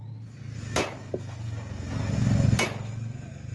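Hand hammer striking a steel punch held against an aluminium sheet: three sharp metallic taps, a second and a half to two seconds apart, as a decorative pattern is punched into the sheet. A low hum swells and fades underneath around the middle.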